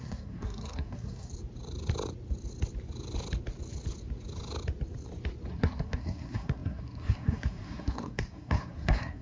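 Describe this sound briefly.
Domestic cat purring steadily close to the microphone, a low rumble that swells and eases with each breath.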